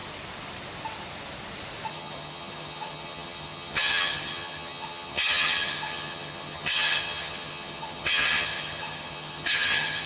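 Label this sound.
parking meter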